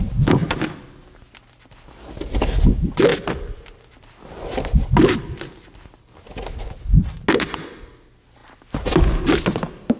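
Large cardboard cue cards being handled and swapped: a rustle with a knock about every two seconds, five times. Near the end, footsteps as the card holder turns and walks away.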